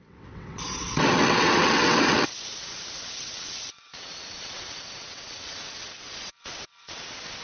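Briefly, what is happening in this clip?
A power tool run in short bursts.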